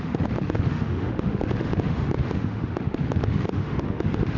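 Fireworks display going off overhead: a dense, continuous crackle of many rapid sharp pops over a steady low rumble.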